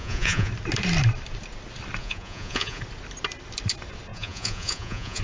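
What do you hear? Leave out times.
Metal climbing hardware (carabiners and rope devices on a harness and gear bag) clacking and jingling as it is handled.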